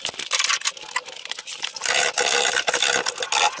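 A hand scraper working thick underseal off the rusty outer sill of a classic Mini: a few sharp clicks in the first second, then a quick run of scraping strokes from about two seconds in until just before the end.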